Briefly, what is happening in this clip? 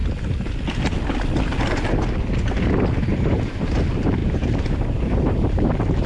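Mountain bike descending a dirt trail at speed: wind buffeting the camera microphone, tyre noise on the ground and a steady stream of rattles and clicks from the bike.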